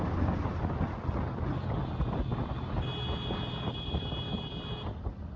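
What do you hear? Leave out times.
Road and engine noise of a moving vehicle with wind buffeting the microphone, over a steady low hum.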